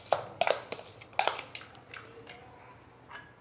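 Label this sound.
spoon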